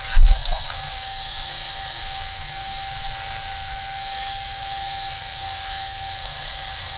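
A computer mouse click about half a second in, with another faint click a few seconds later, over a steady low hum with a thin constant whine.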